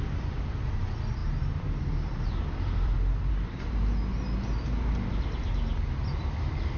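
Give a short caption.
Steady city street ambience, mostly traffic noise from vehicles on the adjacent road.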